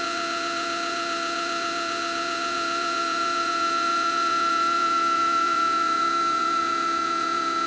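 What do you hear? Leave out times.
RTI DiscChek Eco-Junior optical disc repair machine running a repair cycle: a steady motor whine at an even pitch.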